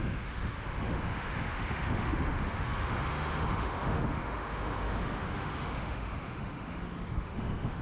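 City street ambience: wind buffeting the microphone with a steady low rumble, over road traffic noise that swells and fades as a vehicle goes by between about one and four seconds in.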